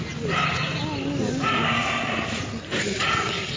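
People's voices talking quietly, the words unclear.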